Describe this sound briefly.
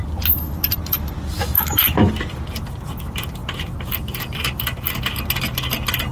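Scattered metallic clinks and clatter of tools and parts being handled.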